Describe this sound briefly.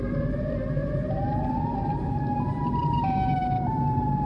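Siren-like wailing tones that glide upward.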